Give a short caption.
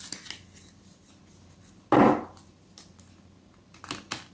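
A deck of tarot cards being shuffled by hand.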